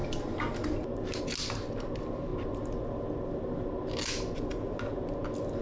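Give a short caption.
Tilapia being cut and cleaned by hand.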